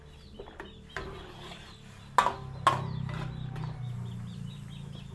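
Two sharp knocks of a cooking utensil against the pot, about two and a half and three seconds in, with a few lighter clicks before them and a low steady hum behind.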